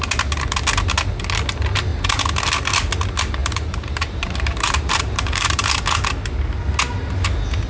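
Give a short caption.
A Latch Cube, a plastic 3x3 twisty puzzle with one-way latches, being twisted by hand: irregular runs of plastic clicking and clacking as faces are tried, several of them jamming against the latches. A low steady hum runs underneath.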